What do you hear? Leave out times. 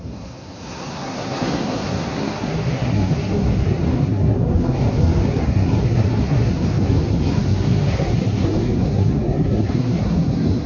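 Black Sea surf breaking and washing up a sandy shore, with wind blowing across the microphone.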